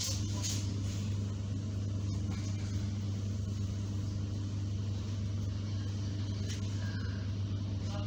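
Steady low electrical hum inside a stationary ER9P electric train car, from its onboard AC equipment, with a couple of light clicks about half a second in.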